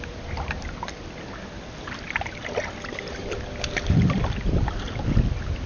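Water sloshing and lapping as people wade chest-deep through a muddy pond, with scattered small splashes. From about two-thirds of the way in, a heavier low rumbling of moving water.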